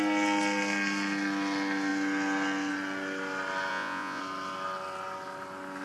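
Engine and propeller of a Sukhoi aerobatic plane in flight: a steady, buzzing drone with a slight downward drift in pitch that fades as the plane moves away.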